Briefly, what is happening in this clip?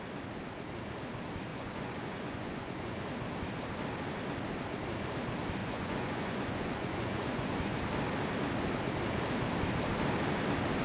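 Rushing water of the Barnafoss waterfall, a steady even roar that swells slowly and evenly louder.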